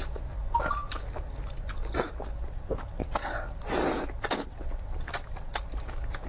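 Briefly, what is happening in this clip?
Close-miked eating of sauced noodles: wet slurps, chewing and mouth clicks.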